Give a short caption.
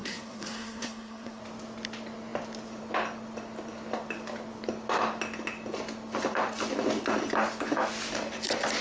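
English bulldog puppy chewing on a bowl and knocking it about the tile floor.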